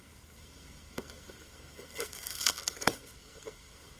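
A few light clicks and knocks with a brief crinkly rustle between them, over a low steady hum.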